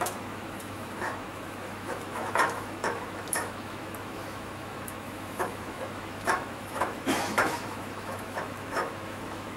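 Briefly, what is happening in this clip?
Silicone spatula stirring sugar as it caramelises in a stainless steel saucepan, with irregular light knocks and scrapes against the pan. A steady low hum runs underneath.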